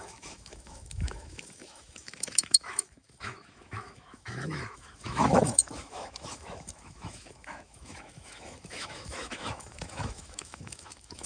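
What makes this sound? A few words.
dog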